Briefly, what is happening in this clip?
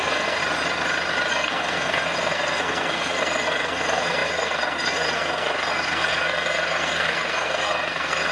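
Truck-mounted borewell drilling rig drilling with compressed air, a loud steady mechanical din of engine, compressor and drill as water and slurry are blown up out of the hole.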